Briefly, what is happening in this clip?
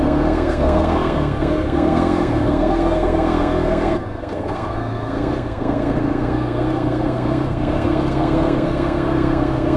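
Yamaha XT250's single-cylinder four-stroke engine running while the bike is ridden, revs rising and falling.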